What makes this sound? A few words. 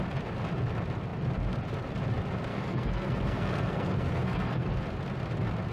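thunderstorm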